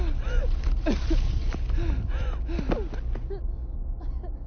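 A woman gasping and panting in panic, with short pitched gasps, over rustling and crackling of leaves and branches as she crashes through forest undergrowth, and a low rumble underneath. The brush noise stops abruptly about three and a half seconds in, and her gasping breaths continue.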